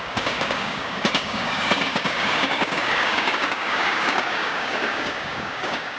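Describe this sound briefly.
Västtågen X12 electric multiple unit passing at speed.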